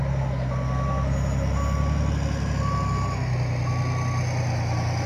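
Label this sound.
dump truck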